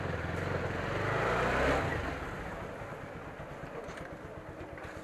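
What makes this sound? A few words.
motorcycle engine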